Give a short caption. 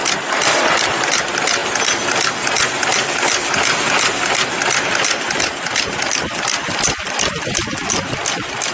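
Wheat (foxtail) chain making machine running.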